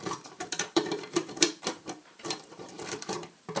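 Irregular plastic clicks and taps from a Rainbow Loom's clear plastic peg board being shifted and pushed straight on a glass tabletop.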